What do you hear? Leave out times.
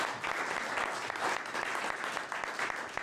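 Audience applauding, with a dense run of sharp individual claps close to the microphone standing out over the general clapping.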